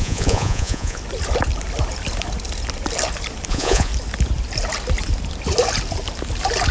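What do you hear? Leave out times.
Small waves lapping and splashing against the shoreline, with wind rumbling on the microphone.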